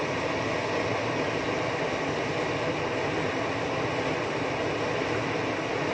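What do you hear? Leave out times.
Steady rushing noise from an MSR XGK Expedition multi-fuel stove burning on full, its burner noise damped by a silencer cap, mixed with the hiss of rain.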